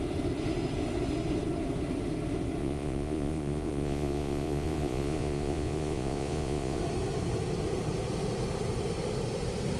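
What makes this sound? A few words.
jet engine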